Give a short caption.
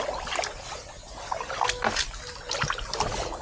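Hands splashing and sloshing in shallow, muddy water while groping along the bottom.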